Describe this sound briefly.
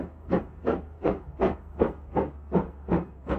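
Steam locomotive pulling a passenger train under steam.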